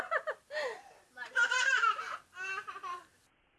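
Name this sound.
woman gargling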